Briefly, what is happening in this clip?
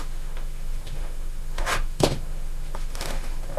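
Plastic shrink wrap crinkling and tearing as it is stripped off a sealed trading-card hobby box, in a series of short, separate crackles.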